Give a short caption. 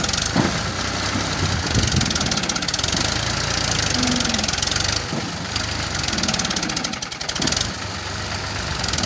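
Ghazi tractor's diesel engine running hard under load as its rear blade drags through heavy soil.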